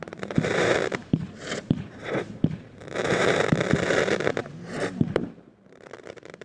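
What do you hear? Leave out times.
Aerial fireworks going off in a rapid, irregular series of sharp bangs as the shells burst.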